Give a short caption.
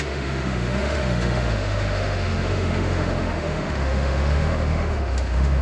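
Engine of a modified off-road 4x4 running and revving up and down as it works along the trail.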